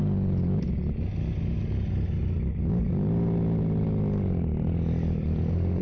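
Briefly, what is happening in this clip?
Motorcycle engine under way.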